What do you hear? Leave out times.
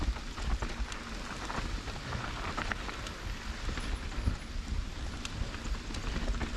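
Mountain bike riding down a dirt trail: tyres rolling over dirt and rock, with the bike's frame and chain rattling in many short clicks and knocks, under a heavy rumble of wind on the microphone.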